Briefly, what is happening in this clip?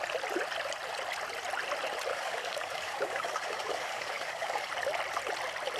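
Stream water running steadily, an even rushing and trickling of flowing water.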